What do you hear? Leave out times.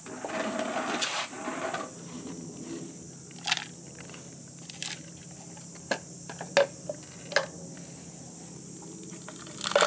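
Unger reacher-grabber tool's plastic jaws clicking as they grip small plastic toy garbage bins, with knocks and two longer rattling clatters as the bins are handled over a plastic wastebasket.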